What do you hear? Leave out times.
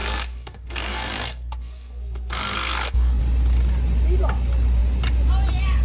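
Several 410 sprint car V8 engines race around a dirt oval. Their overlapping notes rise and fall as the cars power down the straights and lift for the corners.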